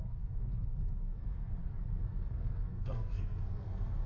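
Stage-2 tuned BMW 535d's twin-turbo inline-six diesel and road noise heard from inside the cabin, a deep, steady rumble as the car drives in sequential mode.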